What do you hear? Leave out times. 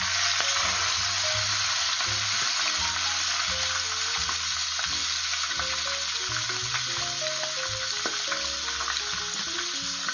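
White fish fillets frying skin-side down in hot olive oil in a nonstick frying pan.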